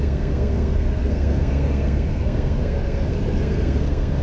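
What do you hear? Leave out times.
Steady, loud drone of a high-wing light aircraft's engine and propeller in flight, heard from inside the cabin, with a deep, even hum.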